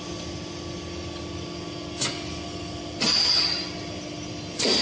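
Static mixing and dosing machine running with a steady hum, a sharp click about two seconds in, then two short hisses, the first lasting about half a second and the second briefer near the end, as the main-product feed from the press starts.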